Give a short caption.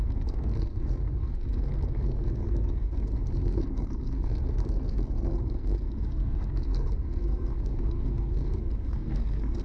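Steady wind buffeting on the microphone of a camera moving along a gravel road, with tyres crackling over loose gravel throughout.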